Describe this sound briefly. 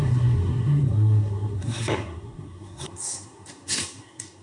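Kitchen knife slicing potato and carrot on a plastic cutting board.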